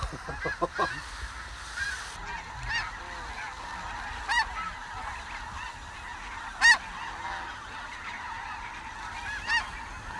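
A large flock of snow geese calling, with the steady overlapping clamor of many birds. Single louder honks stand out about four and a half seconds in, again about six and a half seconds in (the loudest), and near the end.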